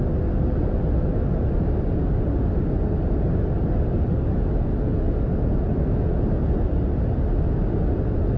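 Audi RS6's twin-turbo V8 accelerating at close to 300 km/h, heard from inside the cabin under a steady roar of wind and road noise. Its faint engine note steps down slightly about one and a half seconds in as the gearbox upshifts from sixth to seventh.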